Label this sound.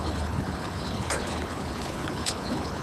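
gas smoker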